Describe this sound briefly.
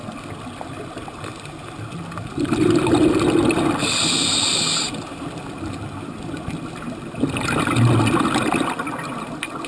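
Scuba diver breathing through a regulator underwater: four short hissing inhales, with bubbly exhales between them.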